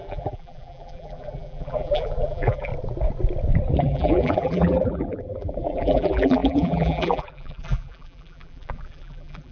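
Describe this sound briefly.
Muffled sloshing, gurgling and bubbling of water around a camera moved underwater and up to the surface, in irregular swells with scattered clicks.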